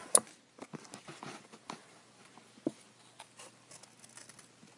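Scissors snipping through thin printed card, with paper rustling and small clicks as the card is handled; one sharper click about a third of a second in.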